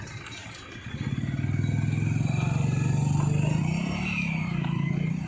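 A motor vehicle engine passing close by: it grows louder about half a second in, wavers in pitch near the end of its pass, and fades out about five seconds in.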